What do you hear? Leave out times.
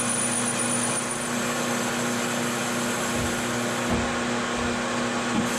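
Metal-cutting bandsaw running through 1.5-inch 6061 aluminum chime tubing.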